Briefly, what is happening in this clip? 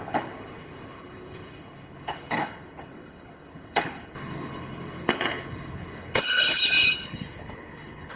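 Spanners and steel parts clinking and knocking against the car's front brake caliper and hub as it is unbolted, a dozen or so sharp clinks spread out.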